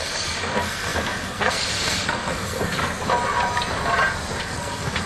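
Indian Railways steam locomotive moving slowly past, steam hissing steadily, with a few short clanks from the running gear.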